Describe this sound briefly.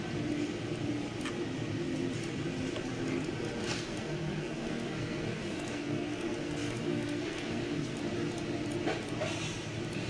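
Steady low hum and hiss of room noise picked up by the microphone, with a few faint mouse clicks.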